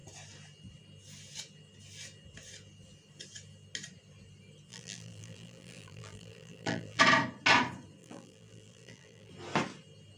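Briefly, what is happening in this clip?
Kitchen dishes and utensils being handled: light clicks and rustles.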